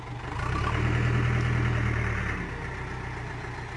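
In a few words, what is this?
tractor engine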